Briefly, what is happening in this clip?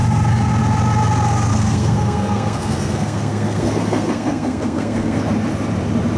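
Norfolk Southern freight train 25R passing, led by GE diesel locomotives.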